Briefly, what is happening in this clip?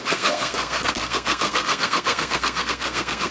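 Jiffy Pop popcorn popping fast inside its foil pan as the pan is shaken on an electric coil burner.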